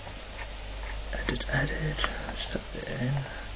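A man's voice muttering softly under his breath, too quiet to make out, for about two seconds in the middle, over a steady low hum.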